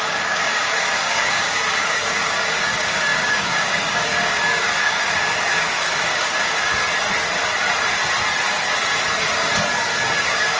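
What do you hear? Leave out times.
Handheld hair dryer running steadily, blowing air over a dog's coat: an even rush of air with a steady high tone over it.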